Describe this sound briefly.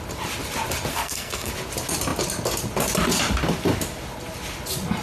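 Toy poodles playing on a wooden floor: claws clicking and scrabbling, with knocks against cardboard boxes as a dog jumps over them.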